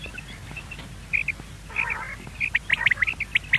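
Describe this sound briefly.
Game bird calling over and over in short, high chirping notes.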